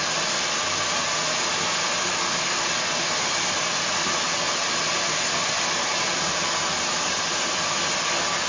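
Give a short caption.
Kitchen tap running steadily into a stainless steel sink while a blender jar is rinsed under the stream.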